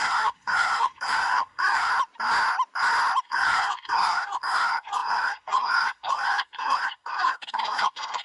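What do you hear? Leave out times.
White-breasted waterhen calling.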